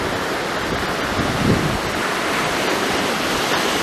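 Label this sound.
ocean waves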